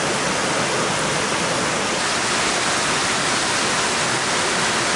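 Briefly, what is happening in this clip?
Steady rush of a stream running over small cascades.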